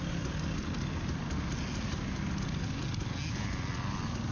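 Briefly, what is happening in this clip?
Dirt bike engines running close by, the revs rising and falling unevenly as the bikes pick their way along a tight trail.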